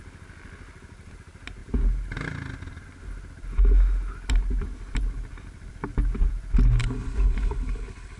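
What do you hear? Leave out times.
Dirt bike riding over a rough dirt trail: the engine runs under wind noise, with repeated knocks and thumps from the bumps.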